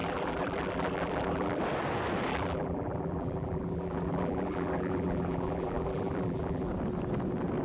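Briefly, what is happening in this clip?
Wind buffeting the microphone over the steady drone of a Quicksilver motorboat's 90 hp engine and rushing water as the boat cruises.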